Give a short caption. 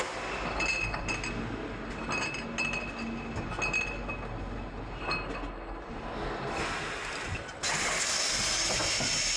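Automatic triblock beer bottling machine (rinser, filler and capper) running.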